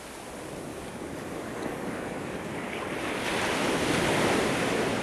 Alghero Sassari, Italy - A Walk Along a Stormy Beach
I recorded this while walking in the water on a beach in Alghero. As you can hear in the first part of the recording, the water was a little cold
May 2005